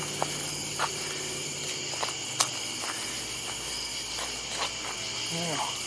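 Steady evening chorus of insects, a continuous high chirring in several pitches, with a few faint clicks and steps scattered through it.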